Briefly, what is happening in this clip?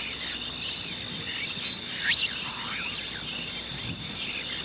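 Wildlife sounds.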